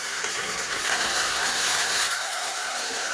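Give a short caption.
Battery-powered Tomy Plarail toy trains running laps on plastic track.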